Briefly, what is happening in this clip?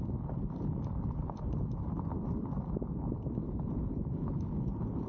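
Bicycle tyres rolling over a gravel road, with loose stones crunching and clicking under the wheels. A low rumble of wind on the helmet microphone runs underneath.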